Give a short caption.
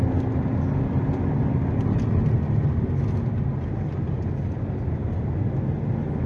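Car engine and road noise heard from inside the cabin as the car climbs a steep paved hill.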